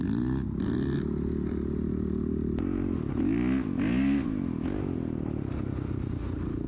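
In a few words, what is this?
dirt bike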